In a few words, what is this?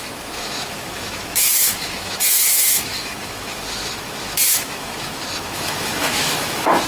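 spray can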